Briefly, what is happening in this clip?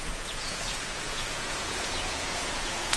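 Outdoor ambience: a steady rushing noise with a low rumble, a few short bird chirps and scattered clicks.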